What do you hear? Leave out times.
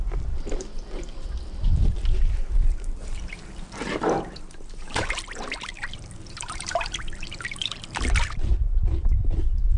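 Water trickling and splashing, with scattered knocks and clicks throughout.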